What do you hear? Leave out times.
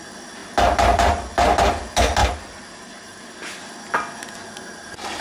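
Spatula and frying pan knocking together on a gas stove.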